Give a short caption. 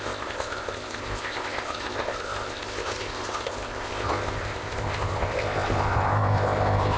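Small shallow creek trickling and gurgling steadily over stones.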